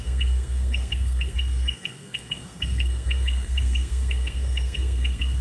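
Small birds chirping in short, high, repeated chirps, several a second, over a low hum that pulses about twice a second and drops out briefly about two seconds in.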